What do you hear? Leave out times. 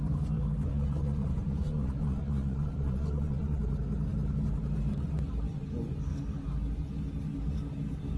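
Twin-turbocharged LS3 V8 in a first-generation Pontiac Firebird idling steadily, with a deep, even exhaust note.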